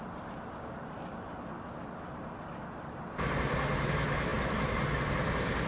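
Diesel locomotive engine running steadily, stepping up abruptly about three seconds in to a louder, closer steady engine note.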